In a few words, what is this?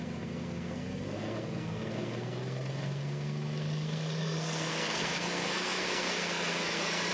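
tractor engine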